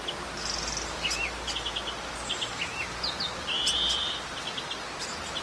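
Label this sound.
bird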